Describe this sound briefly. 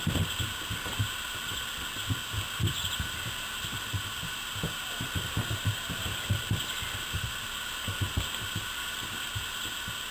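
Irregular low thuds and bumps of puppies romping and tugging on a rag across a floor covered in wood shavings, over a steady background hiss.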